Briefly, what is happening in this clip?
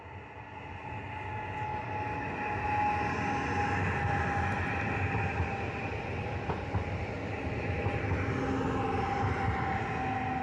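Koleje Śląskie electric multiple unit passing close by: a steady whine that slides slightly down in pitch, over the rushing noise of wheels on rails.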